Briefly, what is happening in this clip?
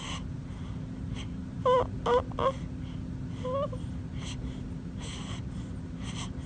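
Sleeping newborn baby squeaking.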